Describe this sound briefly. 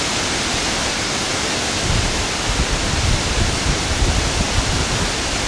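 Wind on the camcorder microphone: a steady hiss.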